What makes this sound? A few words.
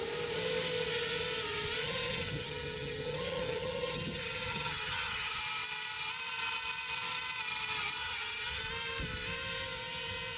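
drone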